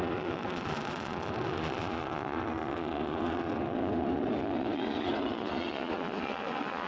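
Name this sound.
jet aircraft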